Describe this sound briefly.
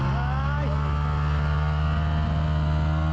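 Motorcycle engine held at high revs while the rear tyre spins in place on a steep dirt climb, a burnout for lack of grip.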